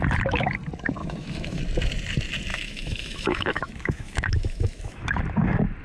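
Sea water sloshing and splashing against a camera held at the surface. Through the middle it dips under with a bubbling hiss, and there are sharp splashes at the start and near the end.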